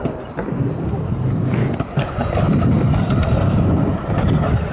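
Stunt scooter wheels rolling over skatepark concrete, growing louder about two and a half seconds in, with a few short knocks.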